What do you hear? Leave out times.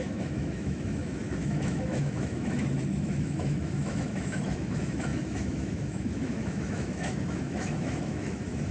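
Freight train of open box wagons and covered hopper wagons passing close by, its wheels rumbling along the rails and clacking over the rail joints, with a thin high wheel squeal.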